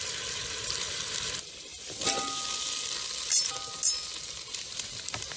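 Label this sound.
frying oil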